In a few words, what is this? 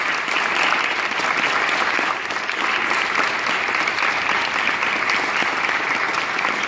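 applause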